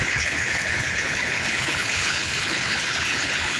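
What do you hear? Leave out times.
Hyundai HL665 wheel loader working in a gravel quarry: its diesel engine runs under load as it carries and lifts a full bucket of gravel, heard as a steady rushing, rattling machinery noise.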